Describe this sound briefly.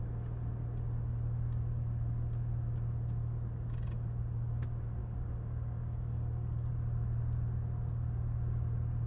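Steady low drone of road and engine noise inside the cabin of a Brabus-tuned 2021 Mercedes-Benz CLS cruising at an even speed, with no revving or change in pitch.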